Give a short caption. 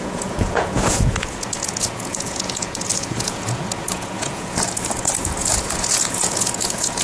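Clear plastic shrink-wrap being torn and peeled off a Blu-ray case by hand.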